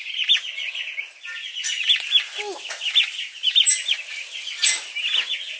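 A brood of young turkey poults peeping continuously, with many short, high cheeps overlapping, and a few sharp clicks among them.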